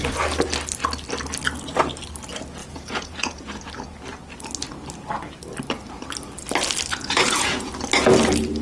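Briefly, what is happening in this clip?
Close-miked wet eating sounds: chewing and slurping of jjapagetti noodles and sauced fried chicken, with chopsticks clicking against plates.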